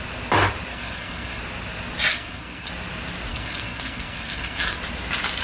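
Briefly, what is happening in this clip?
Foil wrapper of a 2019 Panini XR football card pack being torn open and peeled back, in scattered short crinkles.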